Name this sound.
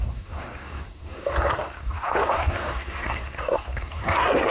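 water splashing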